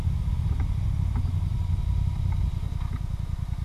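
ATV engine running steadily at low revs with an even low chugging, heard from on board the quad.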